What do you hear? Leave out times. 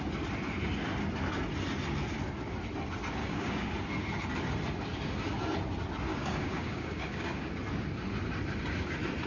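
Freight cars of an FEC train rolling past at close range: a steady rumble of steel wheels on rail, with clicking over the rail joints.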